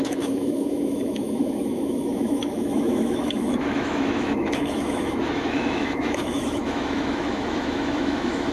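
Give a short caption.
Steady low drone of a car running, heard from inside the car, with no distinct events.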